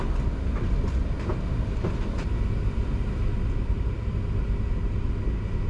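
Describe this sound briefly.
Airliner cabin noise in an Airbus A380 while taxiing: a steady low rumble.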